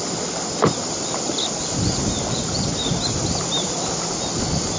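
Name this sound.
ambience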